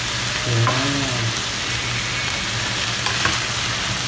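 Chopped chicken sisig browning in a frying pan, sizzling steadily, with a few light clicks from a wooden spatula stirring.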